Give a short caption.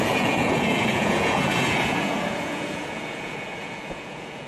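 Passenger train hauled by a WAP-7 electric locomotive passing at speed without stopping. It comes in with a sudden loud rush.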